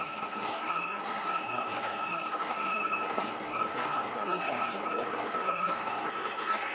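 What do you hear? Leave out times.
Pocket tissue automatic packing machine running: steady mechanical clatter with a constant high whine.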